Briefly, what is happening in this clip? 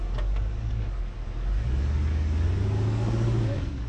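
Engine of a modified off-road 4x4 revving up and down in short pulses.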